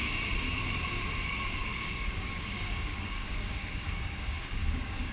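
Red Bombardier Talent 2 electric multiple unit running away along the track: a steady high electric whine over a low rumble of wheels on rail, the whine slowly fading as the train draws off.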